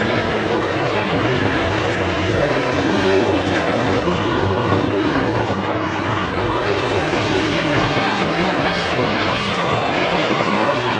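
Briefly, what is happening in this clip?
Several racing motorcycle engines running hard at once. Their pitches overlap and keep rising and falling for the whole stretch, with no break.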